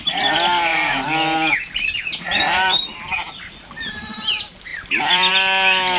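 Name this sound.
macaw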